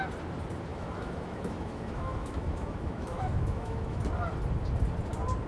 My Home - Whistle heard from 280 8th Avenue East, Owen Sound, Ontario
With Canada geese flying overhead on a rainy evening, the whistle is a welcomed visitor to the soundscape.
ON, Canada, 19 November 2016